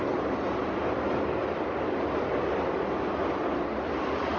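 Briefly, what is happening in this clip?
Keio 5000-series electric train pulling out of an underground station platform, its cars running past steadily with a continuous rolling rumble of wheels on rail.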